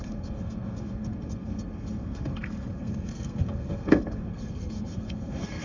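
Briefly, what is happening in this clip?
Steady low hum inside a car, with scattered small clicks and handling noises.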